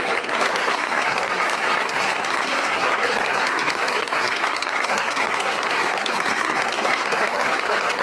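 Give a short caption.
Audience applauding steadily, a dense even clapping that holds for the whole stretch.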